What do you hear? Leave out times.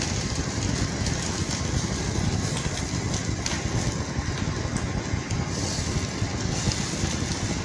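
Chips mayai (egg and potato chips omelette) frying in a pan: a steady hiss, with a few brief clicks.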